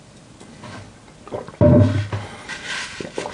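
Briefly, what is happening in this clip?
Drinking water from a glass bottle: small wet clicks of gulping and swallowing.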